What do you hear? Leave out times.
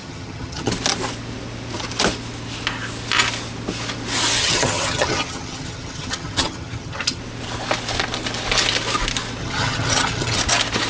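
A cardboard shipping box being opened by hand: the packing tape is slit along the seam with a key, the flaps are pulled open and the plastic-wrapped contents handled, giving irregular scrapes, tearing, crinkling and sharp knocks.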